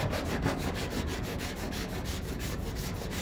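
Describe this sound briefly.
A cloth rubbed rapidly back and forth by hand over a car's painted body panel, giving a steady, rhythmic rasping.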